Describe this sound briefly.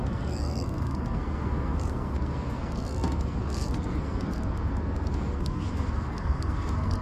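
Steady low rumble of wind buffeting an open-air camera microphone, with faint light ticks from a spinning reel being cranked to retrieve a jig.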